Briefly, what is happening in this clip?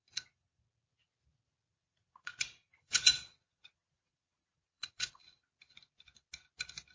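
Small steel parts clicking and clinking as gear studs and slot nuts are fitted loosely into a slotted steel bar. A few separate clicks come first.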